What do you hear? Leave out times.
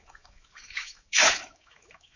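Several short splashes and drips of water in a mesh net bag holding a live caught fish, coming as separate bursts with quiet gaps between them.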